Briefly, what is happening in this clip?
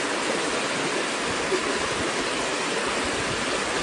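Shallow rocky stream running over stones: a steady rush of flowing water.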